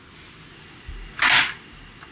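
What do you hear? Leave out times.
Plastic eyeshadow compacts clicking open and shut, with scratchy scraping and crumbling of pressed powder eyeshadow between the sharp clicks.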